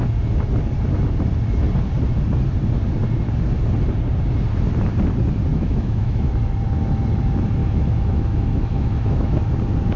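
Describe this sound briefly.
Wind buffeting the microphone of a camera mounted on a moving motorcycle, a loud steady rumble.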